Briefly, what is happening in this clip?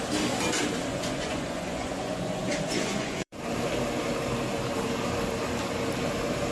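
Large gas stove burners running with a steady rush under big aluminium pots of curry.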